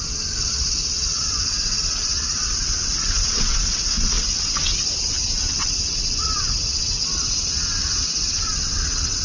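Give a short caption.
Outdoor ambience of insects droning steadily and high.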